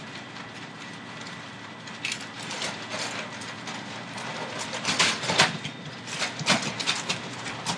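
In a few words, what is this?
puppies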